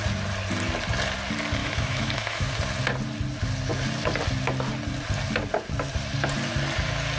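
Pressed tofu strips and green garlic stalks sizzling steadily in oil and water in a nonstick frying pan, stirred with a wooden spatula that knocks and scrapes against the pan now and then, the sharpest knock about three seconds in.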